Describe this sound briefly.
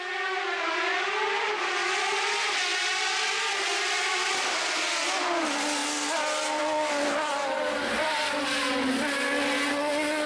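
Fiat 126 hillclimb prototype's Suzuki motorcycle engine revving hard, its pitch repeatedly climbing and dropping as it shifts gear and lifts off through the slalom.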